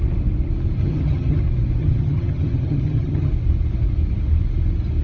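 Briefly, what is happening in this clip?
Cabin noise of a Boeing 777-300ER rolling out on the runway after touchdown: a loud, steady low rumble of the engines and the wheels running over the runway.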